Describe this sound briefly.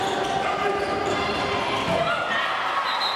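Indoor handball game: a handball bouncing on the wooden court with scattered knocks, under players' and coaches' shouted calls in a large sports hall.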